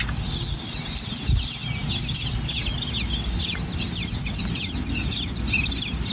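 Bluebird nestlings begging inside a nest box as a parent arrives at the entrance: a dense chorus of rapid, high, falling chirps. A single dull low thump sounds about a second in.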